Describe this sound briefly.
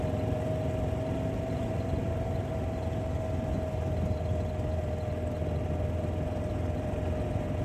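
Kawasaki Mule side-by-side running steadily at low speed, with a steady low engine rumble.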